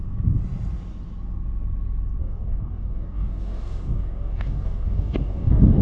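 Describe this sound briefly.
A steady low engine hum, the even drone of a motor running at idle.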